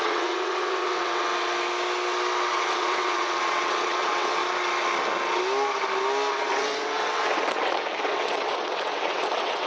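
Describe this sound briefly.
Snowmobile engine running as it is ridden through deep powder, its pitch rising and falling with the throttle, over a steady rushing noise.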